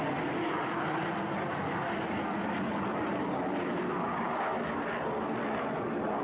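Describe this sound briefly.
Jet noise from a Hawker Hunter flying a display pass: a loud, continuous rushing engine sound.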